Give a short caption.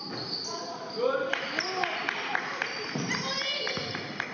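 A basketball bouncing on a hardwood gym floor, with shouting voices echoing in the large gym.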